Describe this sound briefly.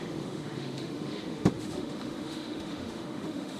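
Steady street-stall background noise.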